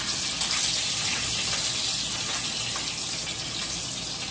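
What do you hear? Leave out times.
Pork longganisa frying in a skillet in its own rendered fat: a steady sizzle, with a few light clicks of a utensil against the pan.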